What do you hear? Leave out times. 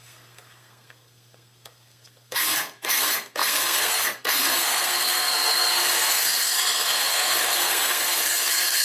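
Black+Decker 20V cordless circular saw started in a few short bursts.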